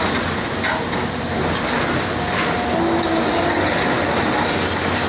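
Trevi Benne FR 28P hydraulic crushing jaws on an excavator, crushing reinforced concrete over the machine's steady running: a loud, continuous mechanical noise broken by sharp cracks of breaking concrete, with a brief squeal around the middle.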